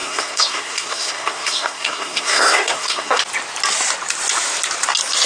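Irregular light clicks and taps of snail shells and a metal spoon being handled while eating, with a few louder taps around the middle and near the end.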